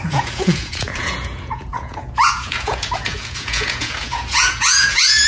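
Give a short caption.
Young Shiba Inu puppies whining and yipping in short, high-pitched cries.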